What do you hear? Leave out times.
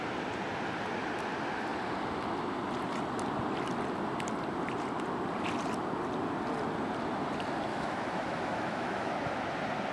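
Steady wash of sea surf breaking on a shallow sandy beach.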